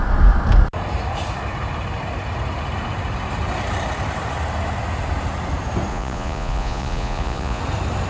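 A loud low road-and-wind rumble cuts off suddenly about a second in. It gives way to the steady running of a Kenworth semi truck's diesel engine as it hauls a lowboy trailer loaded with a Tadano rough-terrain crane.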